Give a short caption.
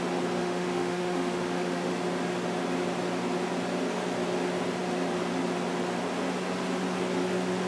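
Steady mechanical hum with a few constant low tones over an even hiss, unchanging throughout.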